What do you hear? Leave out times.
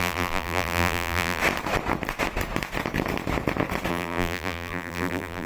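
A long string of firecrackers going off in rapid, unbroken crackling: dense sharp pops packed close together without a pause.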